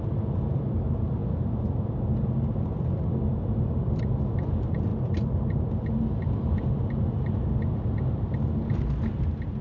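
Steady low road and engine rumble inside a moving car's cabin. From about halfway through, an even light ticking joins it, about three clicks a second: the turn indicator, signalling for the roundabout ahead.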